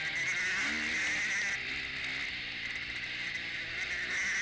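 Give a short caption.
KTM 250 four-stroke motocross bike's engine heard from on the bike, revving up and falling back again and again as the throttle is worked over the dirt track, over a steady hiss.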